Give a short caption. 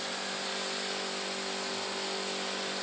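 Pressure washer running steadily: a constant motor hum over the hiss of the water spray.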